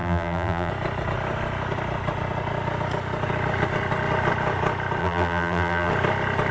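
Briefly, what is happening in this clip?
Aprilia Classic 50's 50 cc two-stroke engine running steadily through its exhaust.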